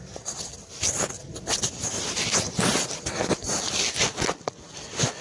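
Irregular rustling and knocking of a camera being handled and moved about, with sharp scrapes and taps starting about half a second in.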